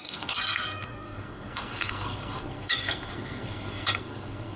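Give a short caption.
Metal spoon stirring a gelatin liquid in a stainless steel saucepan, scraping and clinking against the pan, with a few clinks ringing briefly.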